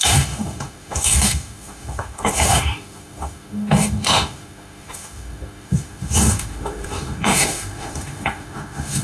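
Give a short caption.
Spoon and fork clinking and scraping against a stainless steel mixing bowl as shredded vegetables and bean sprouts are tossed with flour.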